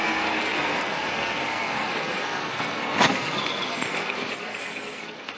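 City street traffic ambience: steady motor-vehicle noise with one sharp knock about two and a half seconds in, fading slowly toward the end.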